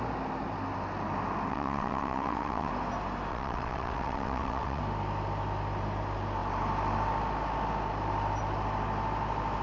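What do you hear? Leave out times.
Heavy diesel engine running close by, its revs stepping up and down several times with a steady whine over it.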